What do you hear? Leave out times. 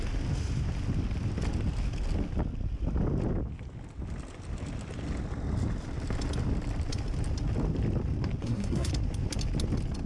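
Wind buffeting an action camera's microphone on a Kona Process 153 mountain bike riding fast down a stony dirt singletrack, over a steady rumble of tyres on the trail.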